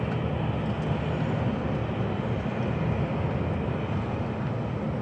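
HGV lorry's engine drone and road noise, heard from inside the cab as the truck runs steadily along a motorway slip road.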